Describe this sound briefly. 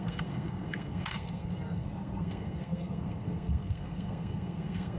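Steady low drone of an airliner cabin, with scattered sharp clicks and paper rustles as a card is handled.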